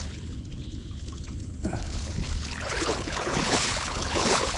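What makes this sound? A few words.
boat water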